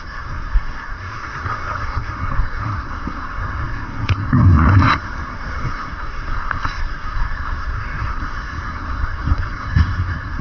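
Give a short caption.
A 49er skiff under sail: wind buffeting the microphone over a steady rush of water along the hull. Scattered clicks and knocks come from the boat.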